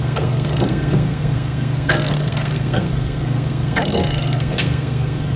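A ratchet wrench being cranked to apply twisting load to a steel door in a twist-test rig, with the load climbing past 800 pounds. Three short spells of quick ratcheting clicks come about one and a half to two seconds apart, over a steady low hum.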